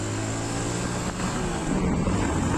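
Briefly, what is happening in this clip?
Yamaha automatic scooter engine pulling away.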